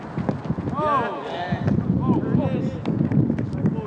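Footballers shouting to each other during a passing drill on a grass training pitch, with sharp thuds of footballs being kicked.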